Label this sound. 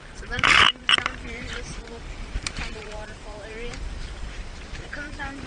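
footsteps in water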